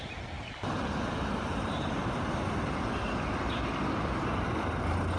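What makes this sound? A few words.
car traffic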